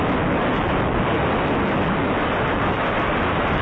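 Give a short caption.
Loud, steady rush of wind and road noise on the microphone of a camera riding along a concrete road in traffic.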